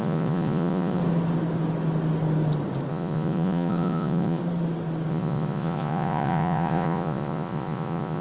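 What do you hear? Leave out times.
Renault Mégane RS250's turbocharged 2.0-litre four-cylinder engine, heard from inside the cabin on track.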